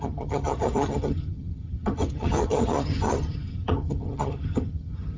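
A dull kitchen knife sawing through raw chicken breast and scraping the wooden cutting board as fat is trimmed off, in a series of short strokes that come in quick runs and stop near the end.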